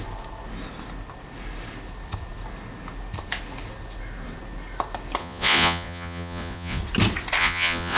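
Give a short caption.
Scattered small clicks of screwdriver bits being handled and pushed back into the bit magazine in the handle of a Wera Kraftform Kompakt ratcheting screwdriver.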